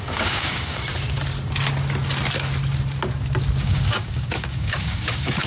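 Long-handled loppers snipping through bush branches: a string of sharp snaps at irregular intervals, with leaves and twigs rustling.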